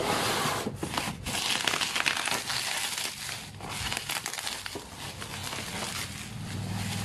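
Plastic bubble wrap crinkling and rustling as it is handled and pulled off a package, in irregular crackly bursts. A low steady hum comes in for the last two to three seconds.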